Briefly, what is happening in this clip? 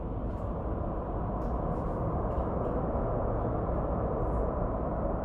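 Jet engine noise from a Korean Air Boeing 777-200ER's two engines as the airliner rolls along the runway.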